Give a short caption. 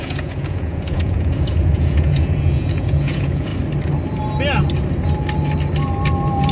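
Steady low rumble of a car's engine heard inside the cabin, running on under short children's voice sounds.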